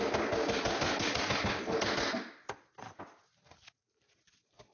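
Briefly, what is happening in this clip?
Hammer striking a kitchen cabinet face frame to knock it loose.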